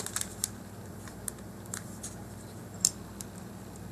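Small wooden craft-stick pieces being handled and pressed together on a paper-covered table: a scatter of light clicks and taps, the sharpest about three seconds in, over a faint steady hum.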